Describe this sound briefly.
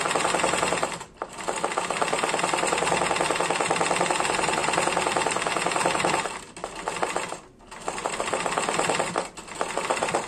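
Janome 813 sewing machine running steadily as it stitches zigzag machine embroidery.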